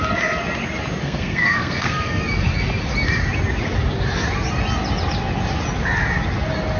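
Crows cawing several times, with other small birds chirping, over a steady low rumble.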